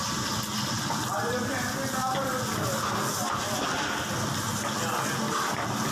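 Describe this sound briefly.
Indistinct voices over a steady hiss of kitchen noise.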